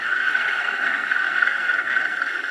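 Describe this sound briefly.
Recorded Class 108 diesel multiple unit engine sound played by a DCC sound decoder through an OO-gauge model's small speaker.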